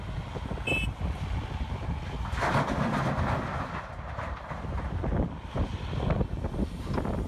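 Large excavator's diesel engine running under load as it dumps a bucket of broken concrete into an articulated dump truck. The rubble crashes into the steel bed about two and a half seconds in, with scattered clunks of concrete and steel.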